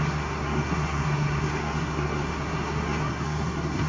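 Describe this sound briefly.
Valtra 8050 forestry tractor's SISU 620DS 6.6-litre diesel running steadily during crane work with logs.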